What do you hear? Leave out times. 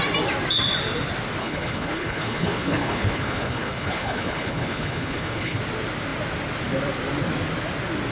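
Insects giving a steady high-pitched drone at one unchanging pitch.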